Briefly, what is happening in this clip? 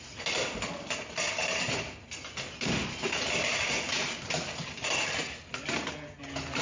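Steel plate armour and weapons clanking and clattering in irregular metal knocks as two armoured fighters strike and grapple at close quarters.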